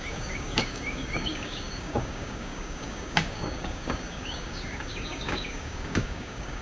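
Footsteps knocking on a wooden boardwalk and its steps, irregular, about one a second, over a steady high insect drone, with scattered short chirps.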